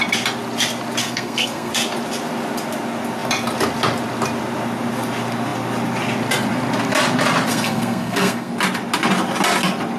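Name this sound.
metal tray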